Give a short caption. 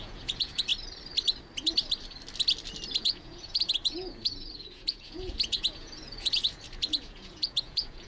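European goldfinch singing.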